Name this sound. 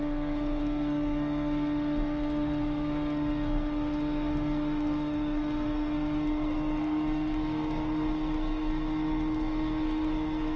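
vehicle engine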